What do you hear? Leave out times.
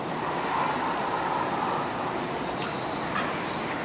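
Small birds chirping repeatedly in short, quick downward calls over a steady background hiss.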